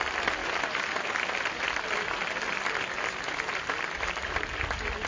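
Large audience applauding, a dense steady clatter of many hands clapping. A low rumble comes in about three and a half seconds in.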